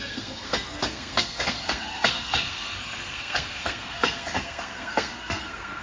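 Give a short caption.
JR East E531 series electric train pulling into a platform, its wheels clacking over rail joints and points at irregular intervals as it slows.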